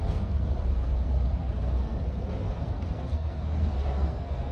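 Steady low rumble of a vehicle moving along a flooded road.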